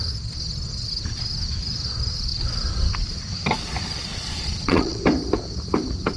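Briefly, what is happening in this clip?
Steady high-pitched chorus of crickets and other insects, over a low rumble.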